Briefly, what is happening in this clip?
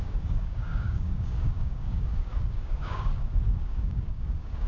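Wind buffeting the microphone: a loud, steady low rumble throughout, with faint short sounds rising above it now and then.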